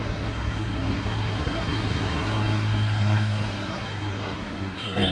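A motor vehicle engine running with a low, steady rumble, which swells for about a second midway and then eases off. A short knock and faint broken high chirps come near the end.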